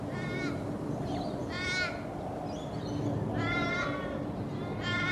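Hooded crow cawing: four short, harsh caws, roughly one every second and a half.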